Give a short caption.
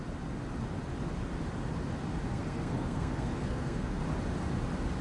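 Steady rushing noise from the soundtrack of a recorded live-event video being played back, slowly growing louder.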